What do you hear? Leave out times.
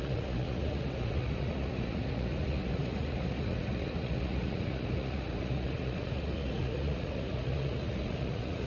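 Steady low rumble and rush of an Airbus A320 flight deck in flight on the descent, the airflow and engine noise holding an even level throughout.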